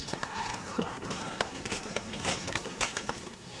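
A faint voice in the first second, over scattered light clicks and knocks and a low steady hum.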